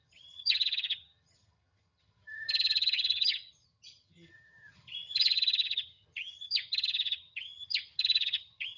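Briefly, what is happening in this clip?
Female tailorbird ('prenjak') calling.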